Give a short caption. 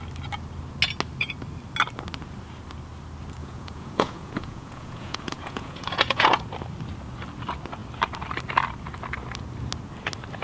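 Wood campfire burning and crackling, with irregular small snaps and pops.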